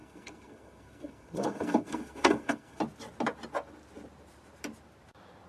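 Clicks and knocks of a 2002 Ford Explorer door latch being worked by hand, as its door-ajar switch is pressed in and released: a quick run of sharp clicks about one and a half seconds in, then a few scattered ones.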